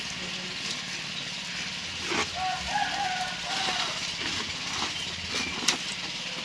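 A steady low hum runs throughout. A rooster crows about two and a half seconds in, and a few sharp knocks or clicks come near 2.5 and 6 seconds.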